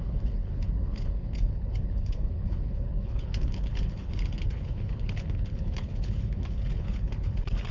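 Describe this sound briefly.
Cabin noise of an old Kia sedan on the move: steady low engine and road rumble, with frequent small clicks and rattles.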